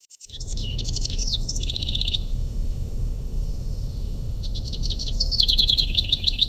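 Small birds chirping and trilling in two quick spells, over a steady low rumble of background ambience.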